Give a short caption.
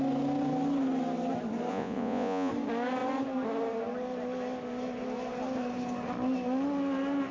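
Rallycross cars' engines running hard as they race. Their loud engine notes rise and fall repeatedly as they accelerate and ease off through the corners.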